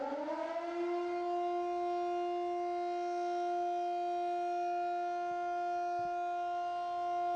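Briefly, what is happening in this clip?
A siren sounding.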